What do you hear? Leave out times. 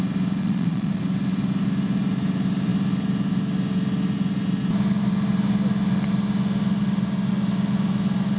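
Military vehicle diesel engine running steadily, a loud, even low drone.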